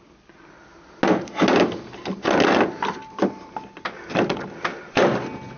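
Irregular clunks and metallic clinks of chrome sockets and ratchets being handled in a plastic tool case, with two sharp knocks, one about a second in and one near the end.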